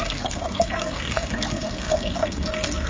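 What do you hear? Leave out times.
Aquarium water trickling and bubbling steadily, with a wavering tone underneath.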